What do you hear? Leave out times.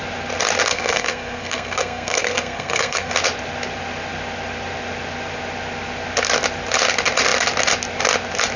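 3x3 Rubik's cube being turned fast by hand: quick runs of clicking and clacking as the layers snap round, in bursts.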